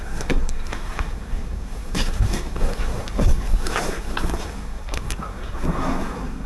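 Scattered clicks and knocks of hands working a pit bike's handlebar controls and then its carburettor, with one sharp knock about three seconds in; the engine is not running.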